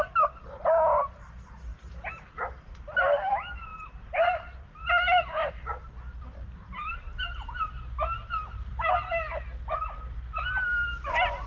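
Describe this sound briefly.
Beagles baying on a rabbit's trail: a string of short, high, bending yelps and bays in clusters with brief pauses, some cries overlapping.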